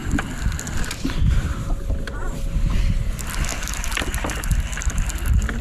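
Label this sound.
laughter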